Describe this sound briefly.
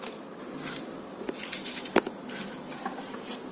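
Light clicks and taps over faint room noise.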